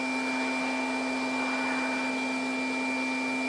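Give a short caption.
Steady mechanical hum of a running motor, holding several constant tones over an even hiss, unchanging in level.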